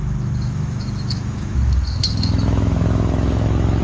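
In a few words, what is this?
engine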